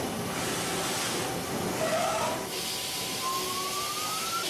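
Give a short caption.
Mazak Integrex i-100 Bartac-S multi-task CNC lathe cutting a steel bar: a steady hiss, with a motor whine that glides up and down in pitch several times.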